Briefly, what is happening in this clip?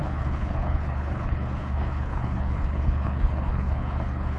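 Mercedes-AMG S 63's twin-turbo 4.0-litre V8 and exhaust running steadily at cruising speed.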